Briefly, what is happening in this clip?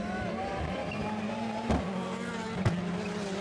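Several turbocharged four-wheel-drive rallycross Supercars racing through a corner, their engines revving up and down with each gear change and lift.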